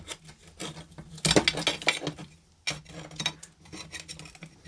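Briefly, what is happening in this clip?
Hand tools and small metal fan-motor parts clicking and clinking on a wooden workbench as the motor is pried apart with a screwdriver and pliers.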